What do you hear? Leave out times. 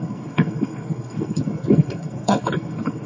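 Light scattered clicks and taps of small pliers and nichrome wire against the metal deck of a rebuildable atomizer as a coil is seated.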